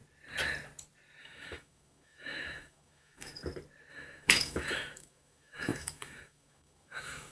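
Blanket fabric rustling in short bursts, about one a second, as it is rubbed and shifted over a cat hidden underneath.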